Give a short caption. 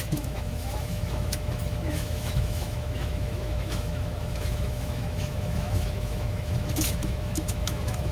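Steady low hum carrying a faint steady tone, with scattered light clicks and taps as a tape measure is laid and handled against a fish on a plastic cutting board.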